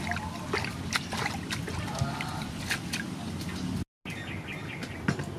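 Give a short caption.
Water splashing and sloshing in a metal basin as hands wash tomatoes and cilantro.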